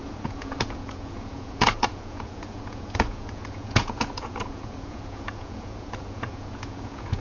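Irregular small plastic clicks and taps as the parts of a Battle B-Daman toy are handled and a quick-loader piece is pushed and fitted into place, with a few sharper snaps about one and a half and three and a half seconds in.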